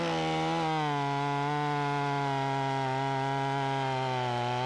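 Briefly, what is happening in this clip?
Two-stroke chainsaw running roughly at idle.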